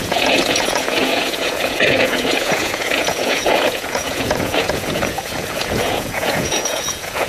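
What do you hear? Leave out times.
Mountain bike rolling down a dirt trail.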